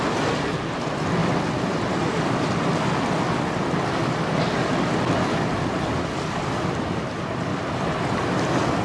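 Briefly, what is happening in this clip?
Steady rushing noise of wind buffeting the microphone and choppy water, with no distinct engine tone.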